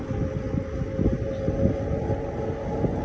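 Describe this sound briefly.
Steady low rumble of wind on the microphone and tyres rolling on a concrete path while riding an electric bicycle.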